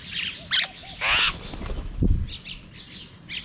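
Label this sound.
myna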